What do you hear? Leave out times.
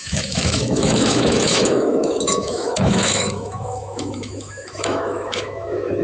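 Close handling noise of a handheld CNC controller and the phone filming it: rubbing and rustling.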